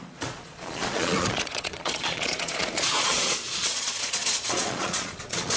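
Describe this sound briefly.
Kitchen handling sounds: a run of sharp clicks, knocks and rustles as groceries and a cloth tote bag are handled on a counter.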